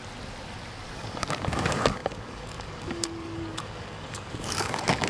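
Crinkly plastic chip packet being rustled in two short bursts, over a steady background hiss.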